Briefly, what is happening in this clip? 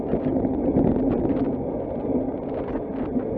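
Steady rumble of a bicycle in motion, tyres on the road and air rushing past, with scattered sharp clicks and rattles.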